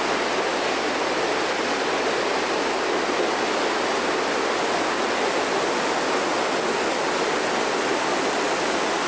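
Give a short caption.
Sixteen Mile Creek in flood after heavy rain, rushing over rocks and falls as whitewater: a loud, steady rush of water.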